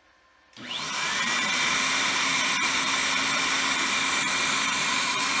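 Electric air blower driving a venturi switched on about a second in: its motor whine rises as it spins up, then it runs steadily with a loud rush of air through the venturi tube.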